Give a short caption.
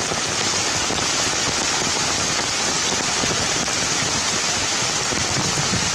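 Steady rain falling, an even hiss with no breaks in its pattern.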